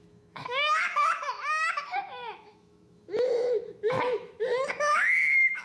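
A baby laughing in two bouts, one starting about half a second in and another around three seconds in. The laughs slide up and down in pitch, and the second bout ends in a rising squeal.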